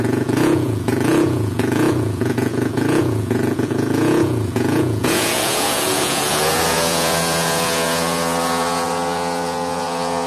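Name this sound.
scooter engine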